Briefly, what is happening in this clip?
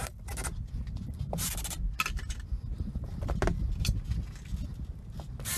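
Hand tools scraping and cutting drywall on a ceiling, with pieces being handled: irregular scrapes and sharp knocks over a steady low rumble.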